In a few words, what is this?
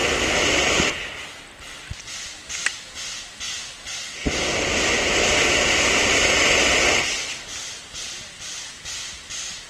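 steam locomotive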